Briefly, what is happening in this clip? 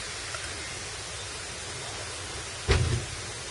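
Handling noise from a hand-held soldering station.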